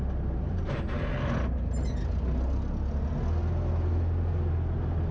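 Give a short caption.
UTB Universal 650 tractor's diesel engine running steadily while pulling a plough, heard from inside the cab.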